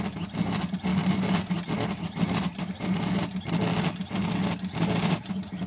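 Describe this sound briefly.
Tag-engraving machine engraving a brass pet ID tag: a steady motor hum with rapid ticking from the engraving point working the metal.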